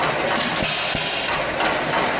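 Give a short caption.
Hit-and-miss stationary engine running with a fast, even mechanical clatter.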